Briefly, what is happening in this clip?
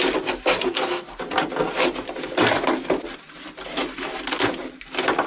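Scraping and clinking of a rusty sheet-metal pipe as it is handled and worked with pliers and a hand tool, with straw rustling underneath. Irregular clicks and knocks go on throughout, with a few brief pauses.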